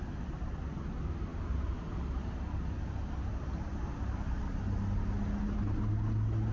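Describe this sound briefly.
City street traffic: a steady low rumble.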